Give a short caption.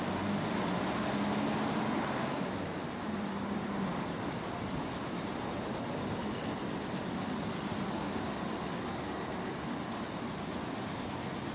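City buses' engines running at a kerbside stop and rising in pitch as they pull away, with passing traffic.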